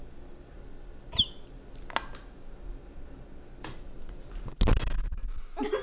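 Honey squeezed from a plastic squeeze bottle into a glass measuring cup: scattered small clicks and a short squeak from the bottle. About four and a half seconds in there is a louder second of handling noise.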